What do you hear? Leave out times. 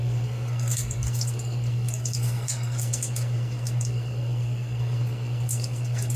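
Pliers working the metal connecting tabs off 18650 lithium-ion cells: scattered small metallic clicks and scrapes in short groups, over a steady low hum.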